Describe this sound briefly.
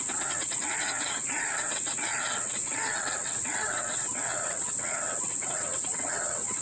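White-breasted waterhen calling.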